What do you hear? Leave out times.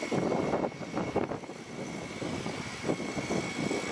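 An engine running steadily with a constant high whine.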